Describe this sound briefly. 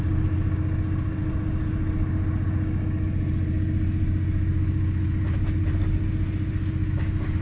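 Fishing boat's engine running steadily under way: a constant low drone heard in the wheelhouse.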